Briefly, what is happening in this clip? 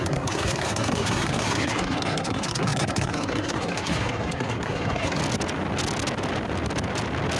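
Wind rushing over the microphone of a motorcycle riding at speed, with the bike's running noise under it.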